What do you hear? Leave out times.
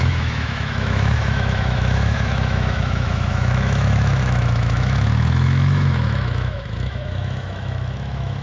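1951 Douglas 90 Plus replica's 350cc flat-twin engine running, mostly at idle with the revs rising and falling now and then.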